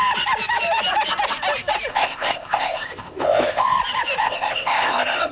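A man laughing hard in quick, repeated high-pitched bursts, with a brief break about halfway through.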